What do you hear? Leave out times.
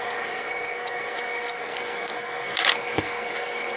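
Small sharp clicks on a workbench.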